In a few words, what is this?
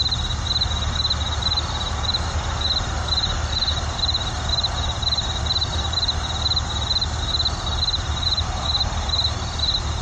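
cricket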